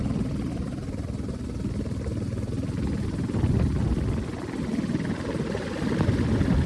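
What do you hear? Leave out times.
Airbus AS350 single-engine helicopter heard from the cabin in flight: steady, dense rotor and turbine noise.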